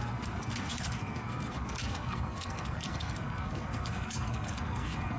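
Steady low street rumble with scattered light clicks and jingles.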